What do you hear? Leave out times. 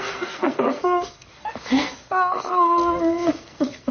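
A man's wordless, high-pitched cooing and baby-talk to a puppy.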